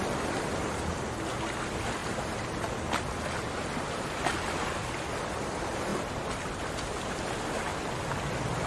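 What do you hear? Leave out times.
Ginger-garlic paste frying in hot oil in a cooking pot: a steady sizzle with a few sharp pops.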